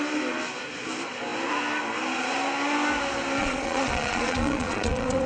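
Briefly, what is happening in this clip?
Several Super 1600 rallycross cars racing through a bend, their engines revving up and down.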